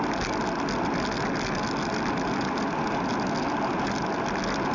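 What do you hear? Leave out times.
Steady, loud rush of wind and road noise on a handlebar-mounted camera moving along a street among car traffic.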